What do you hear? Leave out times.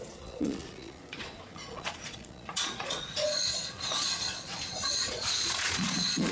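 A metal spatula scraping and clinking, irregularly, against a dosa griddle and an aluminium serving plate as a folded masala dosa is lifted off and pressed and cut on the plate.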